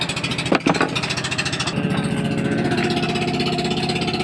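Outrigger fishing boat's engine running with a fast, even chugging. About two seconds in it grows a little louder and steadier, with a clearer pitch.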